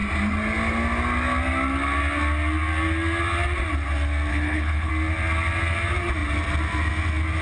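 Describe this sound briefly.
Motorcycle engine on track, heard from a camera mounted on the bike, its pitch rising and falling with the throttle.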